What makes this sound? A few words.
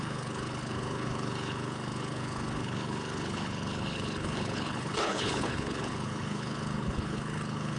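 pile driver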